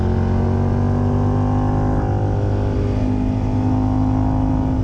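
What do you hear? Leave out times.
Ducati Monster 796's air-cooled L-twin engine under way, its revs climbing and falling again and again as the rider accelerates, shifts and rolls off the throttle.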